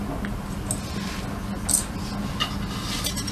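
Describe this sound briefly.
Light clicks and taps of glass and plastic as a glass mirror build plate is handled and seated on a 3D printer bed, a few sharper ticks scattered through, over a faint steady hum.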